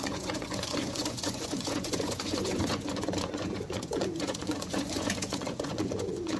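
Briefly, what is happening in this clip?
Birmingham Roller pigeons cooing again and again, over a steady clatter of beaks pecking grain from a wooden feed tray.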